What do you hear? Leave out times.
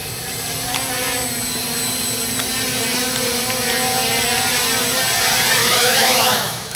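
A 3D-printed tricopter's electric motors and propellers drone steadily in flight, growing louder as it comes in low and close.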